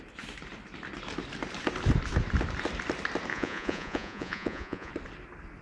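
Applause from an outdoor crowd: scattered hand claps that build up about half a second in, are thickest in the middle, and thin out near the end.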